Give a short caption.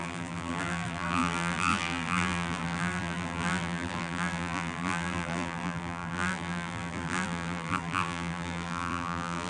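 Dirt bike engines at a motocross track.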